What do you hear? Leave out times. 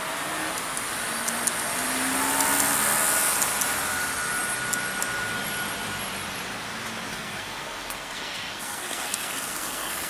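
H0-scale model trams running on a layout.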